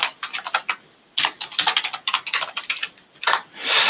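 Typing on a computer keyboard: a quick run of keystrokes, a short pause, then a longer run, with one last key about three and a half seconds in.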